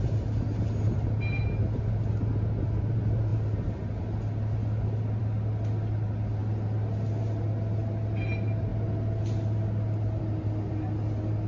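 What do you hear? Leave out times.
Cabin sound of a Scania K230UB city bus with its five-cylinder diesel engine running under way.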